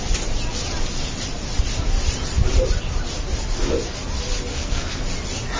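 A whiteboard being wiped clean by hand: a run of short, soft rubbing strokes across the board's surface.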